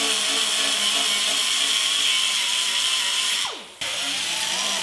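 Small pneumatic air grinder running at full speed, grinding welded steel pull pins off a car's wheel-arch panel: a steady high whine with a hiss of air. About three and a half seconds in it is let off and winds down with a falling pitch, then is started again at once and runs on until it winds down near the end.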